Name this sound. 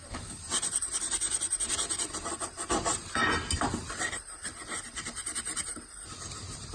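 steel wool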